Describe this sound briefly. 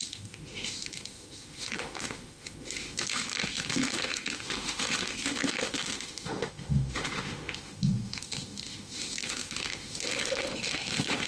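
Dry soap curls and shavings being crushed and crumbled between fingers: a dense, crisp crackling and crunching.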